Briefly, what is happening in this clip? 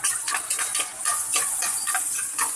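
Metal spatula stirring and knocking against an aluminium pot in irregular clicks, over the steady high sizzle of garlic, ginger and onion sautéing in oil.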